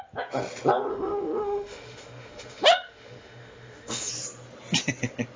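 Small Shih Tzu-type dog barking in play: sharp single barks about half a second and two and a half seconds in, the later one the loudest, then a quick run of short yaps near the end.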